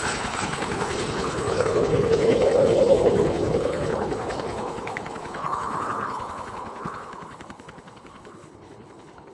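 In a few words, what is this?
helicopter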